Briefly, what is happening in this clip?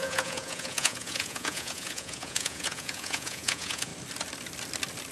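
Wood fire crackling.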